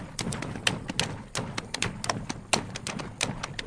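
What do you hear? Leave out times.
Garden hose running into a large water balloon.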